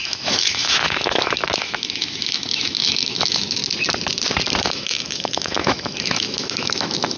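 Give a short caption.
Small fire of dry twigs and grass crackling, with many irregular sharp snaps and pops.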